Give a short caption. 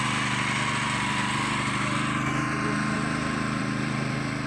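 Toro Greensmaster walk-behind greens reel mower, its small petrol engine running steadily as it is pushed across the green, growing gradually fainter as it moves away.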